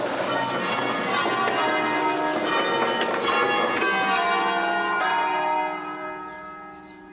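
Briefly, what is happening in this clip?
A peal of five rope-rung church bells tuned in E-flat, swinging on wheels and striking in quick succession.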